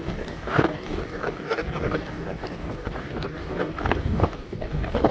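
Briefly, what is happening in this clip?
Mountain bike riding downhill on a dry, rutted dirt singletrack: a steady rush of wind and tyre noise, broken by frequent sharp knocks and rattles from the bike as it goes over rocks and bumps.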